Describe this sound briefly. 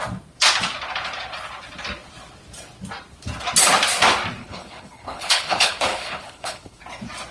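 Wire dog crate rattling and clinking as its metal door is swung and handled, with a large dog shifting about inside the crate.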